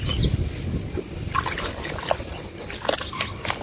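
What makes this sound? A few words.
wet mud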